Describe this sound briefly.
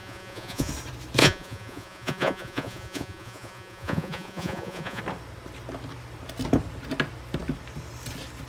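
Kitchen knife cutting through raw butternut squash and knocking down onto a plastic cutting board: irregular sharp knocks, some single and some in quick clusters. A steady low hum runs underneath.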